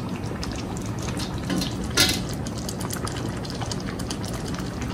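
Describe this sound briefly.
Thick tomato and beef sauce with spaghetti simmering in a pot, with small bubbles popping and gurgling.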